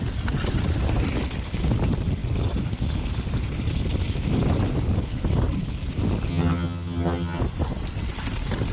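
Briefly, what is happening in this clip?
Wind buffeting the microphone on a fast mountain-bike descent, over the rattle and knocks of an Orange Stage 6 full-suspension bike and its tyres rolling over a dirt trail strewn with leaves.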